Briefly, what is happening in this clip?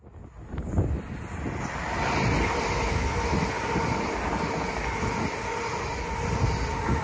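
Two coupled Class 350 Desiro electric multiple units passing through a station: a rumble of wheels on rail that builds, with a steady whine over it.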